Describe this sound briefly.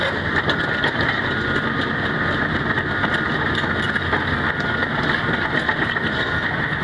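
Hitachi ZX350LC-3 crawler excavator's diesel engine running steadily while the machine travels on its steel tracks, with a dense clatter of clicks and rattles over the engine sound.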